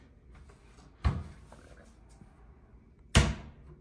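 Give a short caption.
A bar fridge door and the wooden cabinet doors around it being shut: three sharp knocks.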